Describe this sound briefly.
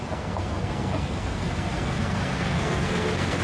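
Darjeeling toy train's horn sounding.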